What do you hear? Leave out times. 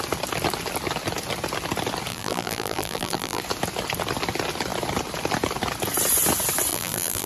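Campfire cooking in the rain: a wood fire crackling under a grill, with a pan of butter sizzling and rain pattering.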